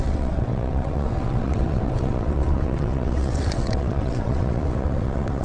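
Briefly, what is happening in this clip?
Steady low engine rumble with a faint even hum.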